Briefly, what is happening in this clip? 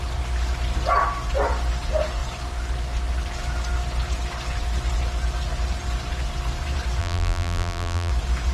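Paintbrush scrubbing paint onto a rough stucco wall, a steady scratchy swishing, over a low steady hum.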